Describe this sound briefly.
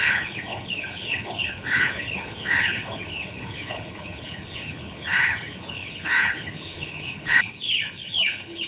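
Chickens calling in the background, many short high calls without pause, under repeated sharp clicks of a kitchen knife cutting through potato and tapping a wooden chopping board.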